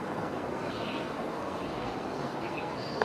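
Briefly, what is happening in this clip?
Wild birds chirping over a steady rushing noise.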